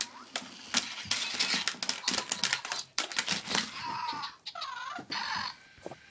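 Zhu Zhu Pets toy hamsters clicking and clattering, with a few short squeaky chirps about three and a half and four and a half seconds in. A faint steady high tone near the end.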